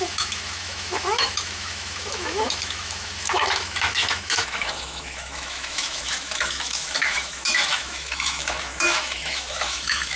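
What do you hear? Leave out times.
Mussel and tomato pasta cooking in a frying pan: the sauce sizzles while a utensil stirs and clinks against the pan.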